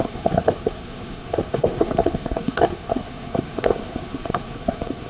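Muffled underwater sound heard through a camera's waterproof housing: faint, irregular soft clicks and gurgles, with a few sharper ticks near the middle.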